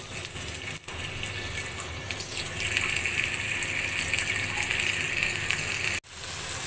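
Thin marinated chicken pieces sizzling in hot oil on a cast-iron tawa as they are laid in one by one. The sizzle turns brighter about two and a half seconds in, with two brief breaks.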